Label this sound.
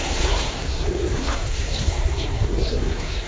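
sea waves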